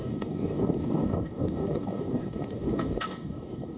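A softball bat striking a tossed softball once about three seconds in, a sharp crack with a short ringing tail, over a steady low background noise.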